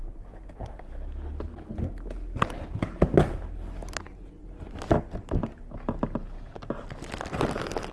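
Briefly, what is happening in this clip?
Cardboard shipping box being opened by hand: rustling and scraping of cardboard, with scattered sharp clicks and knocks.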